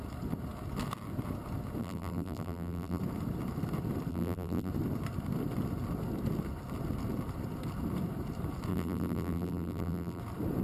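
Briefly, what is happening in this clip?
Wind buffeting a handlebar-mounted GoPro and the rumble of bicycle tyres on pavement while riding: a loud, steady, low rumble that swells and dips, with a couple of brief knocks.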